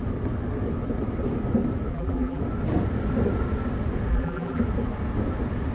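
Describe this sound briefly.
Toei 5300-series subway car with Mitsubishi GTO-VVVF control running at steady speed, heard from inside the passenger cabin: a continuous rumble of wheels and running gear, with a faint wavering whine at times.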